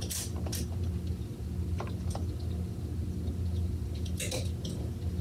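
A few faint, scattered clicks and rustles over a steady low room hum.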